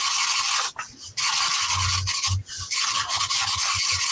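Black felt-tip marker scratching across sketchbook paper in quick short strokes, sketching in fur. The scribbling comes in three bouts with brief pauses just over half a second in and about two and a half seconds in.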